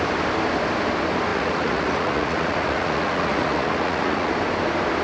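Steady rushing air noise of a spray paint booth's ventilation fans and airflow, even and unchanging throughout.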